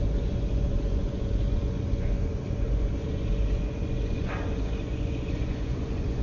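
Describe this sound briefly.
Boat engine running steadily: a constant low drone with a steady hum over it.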